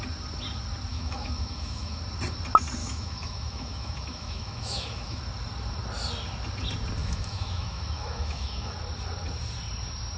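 A steady, high-pitched insect drone with a few faint chirps, and one sharp click about two and a half seconds in.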